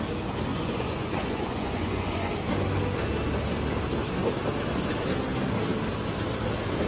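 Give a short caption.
Steady roar of white water: a fast mountain river rushing over boulders and pouring over a broad weir waterfall.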